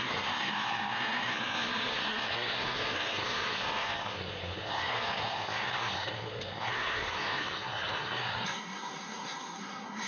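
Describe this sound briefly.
1/8-scale Arrma Kraton EXB electric RC truggy being driven hard on a 6S LiPo: motor and tyre noise surging and easing in repeated bursts as it accelerates and brakes.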